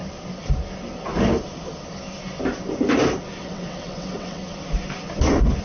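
Refrigerator door opened and then shut with a thud near the end, with a few lighter knocks before it.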